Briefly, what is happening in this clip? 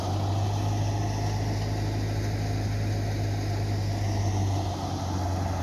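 Belarus 510 tractor's diesel engine running steadily under load, driving a wheat thresher whose drum and fan whir as it threshes wheat, with a constant low hum under the machine noise.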